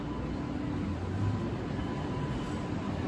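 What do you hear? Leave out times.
Kinki Sharyo Type 7 light-rail car coupled to a Type 8, running into an underground station with a steady rumble that grows louder as it nears.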